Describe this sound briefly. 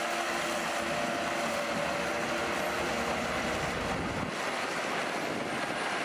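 SHANTUI DH17 crawler bulldozer working: its diesel engine running under load and its steel tracks moving as the blade pushes a pile of rock and soil, a steady heavy machine noise.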